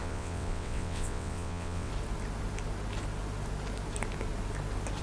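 A cat licking its fur while grooming: faint, scattered small wet clicks of the tongue, over a steady low hum.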